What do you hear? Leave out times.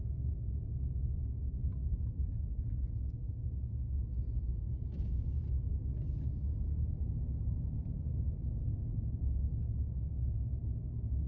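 Car driving slowly along a paved residential road: a steady low rumble of engine and tyre noise.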